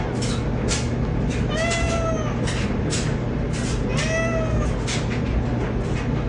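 Manx cat meowing twice, about one and a half and about three and a half seconds in, each call rising then falling in pitch: a cat asking for a closed door to be opened. A steady low hum runs underneath.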